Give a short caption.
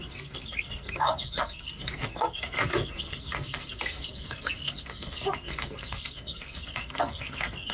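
Young game chickens clucking and peeping: many short, overlapping calls at no steady rhythm over a constant high cheeping.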